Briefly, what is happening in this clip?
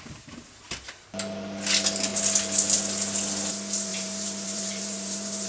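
A handheld hair dryer running steadily with a motor hum and a rush of air, which stops suddenly.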